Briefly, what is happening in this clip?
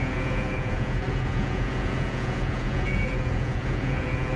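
Heavy truck diesel engine running steadily.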